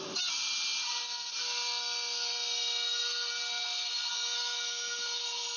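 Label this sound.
power tools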